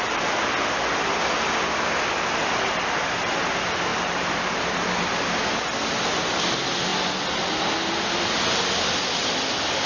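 Steady loud rushing noise of a rubber-tyred Metromover people-mover train running on its elevated guideway, with faint whining tones rising about seven seconds in as the train approaches.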